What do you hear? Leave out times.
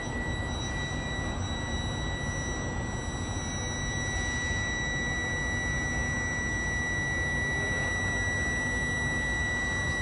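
Trenitalia Intercity train at a station platform: a low rumble under a steady high-pitched whine that holds for the whole stretch.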